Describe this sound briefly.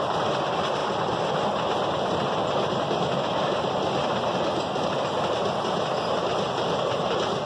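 Express train's passenger coaches running past at speed.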